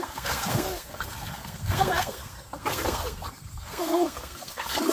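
Water splashing in short irregular bursts, with faint voices.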